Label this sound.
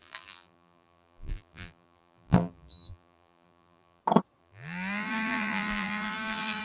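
toothbrush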